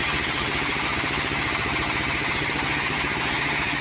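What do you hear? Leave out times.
Stationary diesel engine running steadily, driving a band sawmill whose blade is cutting through a log during a test run.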